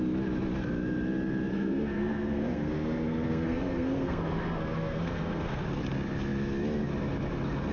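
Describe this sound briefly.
KTM EXC 300 TPI single-cylinder two-stroke dirt bike engine under way, revving up and down over and over as the rider works the throttle through gears.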